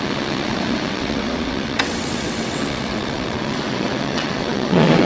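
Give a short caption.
A steady workshop hum, with two light clicks of metal parts as a motorcycle foot peg, its spring and pin are handled.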